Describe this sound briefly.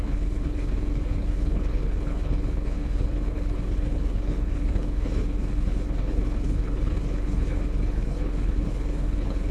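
Diesel engine of a Scania Visionaire double-decker bus idling while the bus stands still, a steady low rumble with an even hum, heard from inside the upper deck.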